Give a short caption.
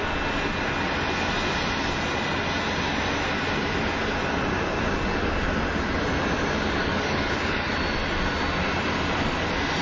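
Jet airliner engines running on the ground, a steady, loud rush with a faint steady whine.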